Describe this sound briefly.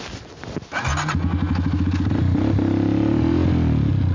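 Motorcycle engine being started.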